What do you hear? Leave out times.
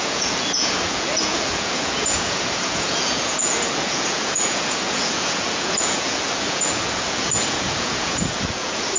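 Outdoor ambience.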